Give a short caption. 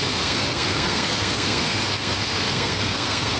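Heavy tropical downpour falling steadily on a concrete street, a dense, even rush of rain with no break.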